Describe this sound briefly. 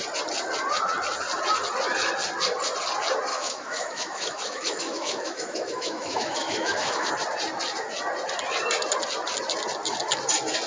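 A squirrel gnawing a small palm nut (coquinho): a fast, dense run of faint clicks and scrapes from its teeth working the hard shell.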